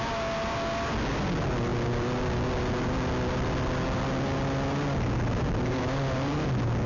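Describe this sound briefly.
Off-road race buggy's engine heard from inside the cockpit while racing, loud throughout.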